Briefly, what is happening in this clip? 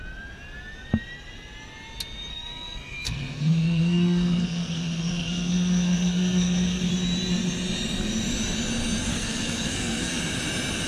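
Bell helicopter's turbine engine starting up.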